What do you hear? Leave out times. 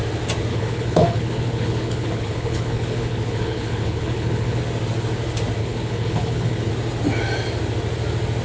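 A knife scoring raw pork skin in a roasting pan, quiet cutting under a steady low hum.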